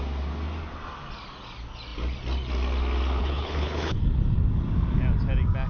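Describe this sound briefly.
Wind buffeting the microphone outdoors, a heavy, uneven low rumble, with indistinct voices in the background.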